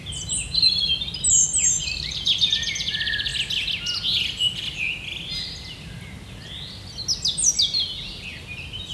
Soundscapes > Nature
20250418 15h00-16h44 - Gergueil forest chemin de boeuf
Subject : One of a few recordings from 10h37 on Friday 2025 04 18, to 03h00 the Saturday. Date YMD : 2025 04 18 Location : Gergueil France. "Chemin de boeuf". GPS = 47.23807497866109, 4.801344050359528 ish. Hardware : Zoom H2n MS mode (decoded in post) Added wind-cover. Weather : Half cloudy, little to no wind until late evening where a small breeze picked up. Processing : Trimmed and Normalized in Audacity.
Gergueil, nature, forret, field-recording, spring, ambience, birds, Forest, windless, 2025, Zoom-H2N, country-side, Bourgogne-Franche-Comte, H2N, ambiance, Rural, April, Mid-side, 21410, Cote-dor, France, MS